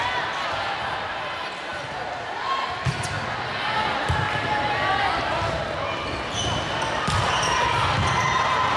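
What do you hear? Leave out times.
Volleyball match in a gym: a steady, echoing murmur of player and crowd voices, with sharp ball hits.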